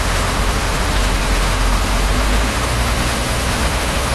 Soundscapes > Other
A recording of water passing through a culvert and over a small weir. Traffic in the background.
field-reording, flow, stream, water, weir